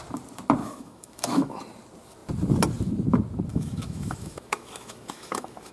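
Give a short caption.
Handling noise from a homemade wooden camera housing being assembled by hand: irregular small clicks and knocks of screws and wooden parts, with rubbing and rustling of its clear plastic wrapping.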